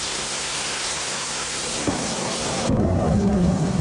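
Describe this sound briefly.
Heavy rain pouring in a severe thunderstorm.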